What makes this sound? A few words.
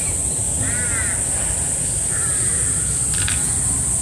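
animal call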